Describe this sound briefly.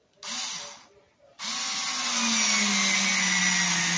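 Crown cordless screwdriver's motor whirring briefly.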